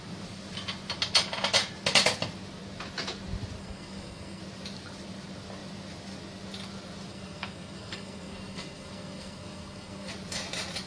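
Metal bolts, washers and nuts clinking against each other and against the steel wire rack as they are fitted by hand: a cluster of sharp clicks about one and a half seconds in, a few scattered ticks in the middle, and another cluster near the end.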